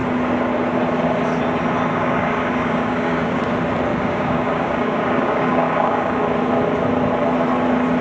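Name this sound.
tow truck engine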